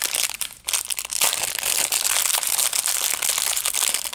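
Thin clear plastic self-seal bag crinkling and rustling as fingers work it open. One sharp snap about one and a half seconds in is the loudest sound.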